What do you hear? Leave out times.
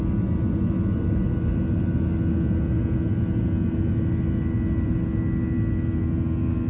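Cabin noise of a Boeing 737-900ER on its takeoff roll, heard from a window seat over the wing: its CFM56-7B turbofans at takeoff thrust, a loud steady rumble with a few steady whining tones.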